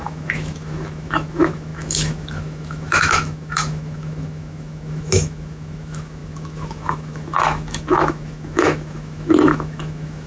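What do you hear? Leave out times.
Biting and chewing crunchy white sticks dipped in chocolate sauce.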